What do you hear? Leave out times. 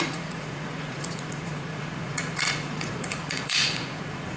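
Plastic LEGO bricks clicking and knocking as a built section is handled, pressed and set against the table: scattered short clicks.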